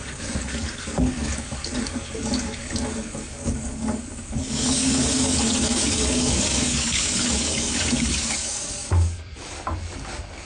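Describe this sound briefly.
Kitchen tap running into a stainless steel sink while dishes are rinsed by hand, with scattered light knocks and clinks of items against the sink and dish rack.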